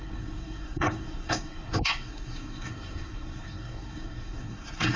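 About five short, sharp ticks at uneven intervals from a cat using a toilet: three within a second or so, starting about a second in, and two close together near the end, over a quiet background.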